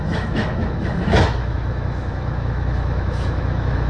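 Manual pallet jack rolling over a box truck's cargo floor, with a sharp clank about one and a half seconds in, over a steady low rumble.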